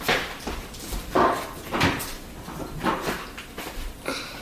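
A few scattered knocks and bumps as a kitchen cabinet door is opened and shut, the loudest about one and a half seconds in.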